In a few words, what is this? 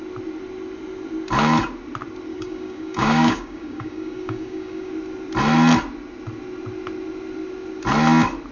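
desoldering pump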